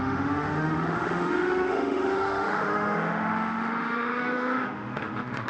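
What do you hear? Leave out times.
Black BMW sedans accelerating past.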